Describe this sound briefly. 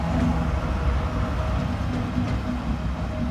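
Colas Rail Freight Class 70 locomotive's V16 diesel engine rumbling as the locomotive passes close by, gradually growing quieter as it moves away.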